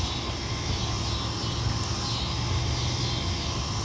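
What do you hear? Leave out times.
Steady background noise: an even hiss with a low hum underneath.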